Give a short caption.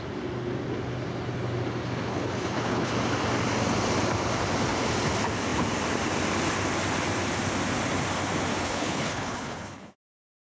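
A loaded river container barge passing beneath: a low, steady engine hum under a rushing noise that grows louder as the stern and wheelhouse come below.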